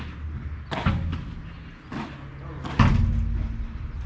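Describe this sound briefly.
Padel rally.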